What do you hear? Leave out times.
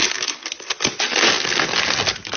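Candy packaging crinkling and tearing, scissors cutting open a plastic bag of M&M's, and hard-shelled candies clattering onto a wooden tray, in short separate bursts with brief pauses between them.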